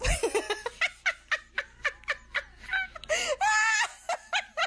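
A person laughing hard in rapid bursts, about four a second, rising into a longer high-pitched squeal of laughter a little past the middle.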